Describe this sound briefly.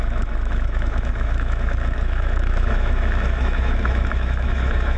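Go-kart engine running steadily under power, with a heavy low rumble and road and wind noise picked up by a camera fixed to the kart's front plastic fairing.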